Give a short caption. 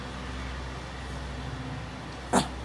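Shih Tzu chewing and mouthing a plush tiger toy, over a steady low hum.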